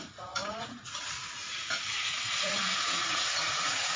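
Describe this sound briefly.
Vegetables stir-frying in an oiled frying pan: a steady sizzle, with a spatula knocking and scraping against the pan as they are stirred.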